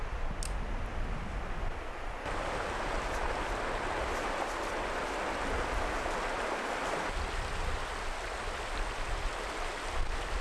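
Steady rushing of a shallow river running over rocks, growing brighter and louder about two and a half seconds in, with a low rumble underneath.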